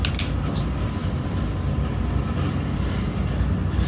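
Pen-and-paper handling noises at a desk: two sharp clicks close together about a quarter of a second in, then a few faint light taps and scratches over a low steady room hum.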